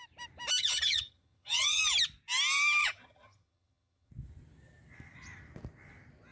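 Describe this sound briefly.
Parrots giving loud, harsh screeching calls, singly and in quick runs of two or three, each call arching up and down in pitch.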